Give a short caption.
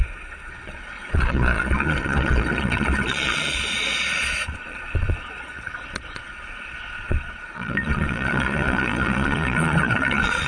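Scuba diver breathing through a regulator underwater.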